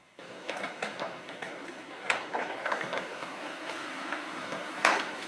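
Canon MF113w monochrome laser printer printing a test page. Its motor starts running steadily about half a second in, with many small clicks and ticks as the sheet feeds through, two sharper clicks standing out, and the page starts coming out at the end.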